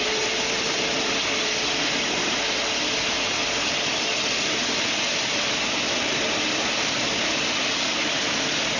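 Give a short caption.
An Airbus A380's Rolls-Royce Trent 900 turbofan jet engines running at taxi power as the aircraft rolls slowly past close by.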